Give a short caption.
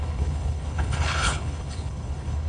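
A pot of broth simmering on an induction hob, with scattered small pops and ticks over a steady low hum.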